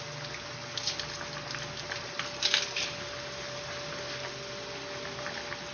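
Pot of pork broth boiling steadily on the stove, with a steady low hum underneath. A few light clicks and rustles come about a second in and around two and a half seconds in.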